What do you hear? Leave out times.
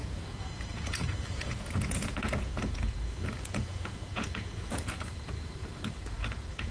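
Light, irregular metallic clicks and taps of seat-back mounting hardware, a bolt being started by hand into the seat-back bracket.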